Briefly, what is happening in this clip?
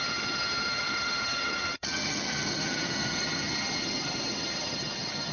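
AV-8B Harrier II jet engine (Rolls-Royce Pegasus turbofan) running with a high whine of several steady tones over a rush of noise.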